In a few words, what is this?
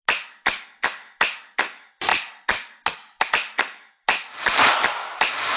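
percussion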